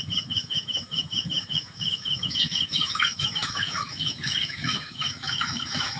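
Crickets chirping in a steady, rapid pulsed trill of about six pulses a second, with a faint low rustle underneath.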